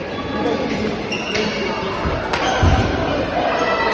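Badminton play in a large, echoing sports hall: sharp racket strikes on a shuttlecock, the loudest about two and a half seconds in, with footfalls on the court floor and voices in the background.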